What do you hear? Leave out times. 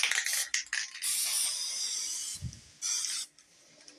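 Aerosol spray paint can spraying in a string of short hissing bursts.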